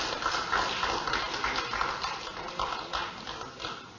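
Irregular tapping and rustling in a large room, dying away over a few seconds.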